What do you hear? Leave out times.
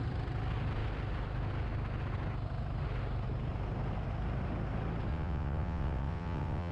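Go-kart engine running at speed, its pitch rising and falling gently over a steady low rumble.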